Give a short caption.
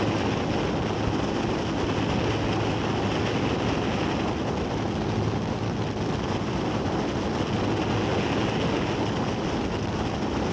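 Murphy Renegade biplane in cruise flight, heard from on board: a steady engine and propeller drone under heavy rushing wind noise that does not change in level.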